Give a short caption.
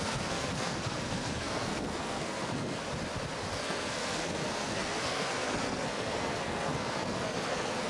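Baltic Sea surf breaking and washing up a sandy beach, a steady rush of waves, with wind blowing across the microphone.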